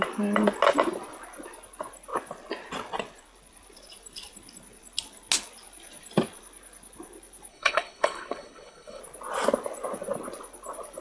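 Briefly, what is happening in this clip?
Hands working inside a clear plastic enclosure: scattered sharp taps and knocks against the plastic.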